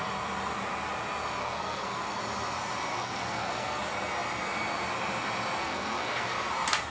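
Heat gun blowing steadily with a faint whine, switched off with a click near the end, its noise dying away.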